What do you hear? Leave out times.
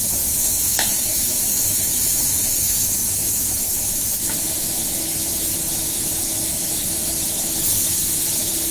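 Cornflour-coated beef pieces deep-frying in hot oil in a steel kadai: a steady sizzle.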